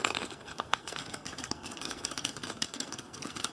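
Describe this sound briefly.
Fingernails tapping and scratching fast on a flexible pink plastic piece, a dense run of quick clicks.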